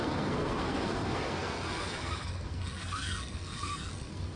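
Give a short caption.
Ocean surf.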